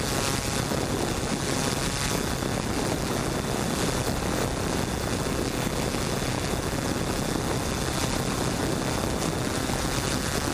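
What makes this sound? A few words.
drone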